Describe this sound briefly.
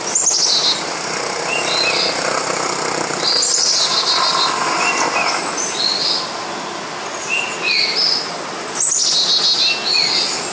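Birds calling over and over in the surrounding trees.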